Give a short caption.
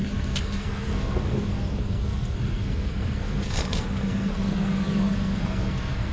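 Steady low engine rumble with a constant hum, as heard riding in a running vehicle, with a few brief clicks.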